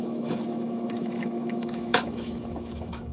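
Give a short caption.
Industrial sewing machine stitching fabric.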